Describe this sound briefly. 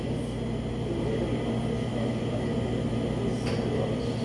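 Metal ice cream spades striking and scraping on a frozen granite stone slab as ice cream is chopped and folded.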